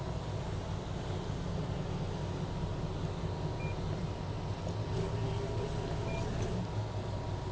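Twin inboard diesel engines of a Sunseeker 76 motor yacht idling in gear during slow close-quarters docking: a steady low rumble with a faint hum above it.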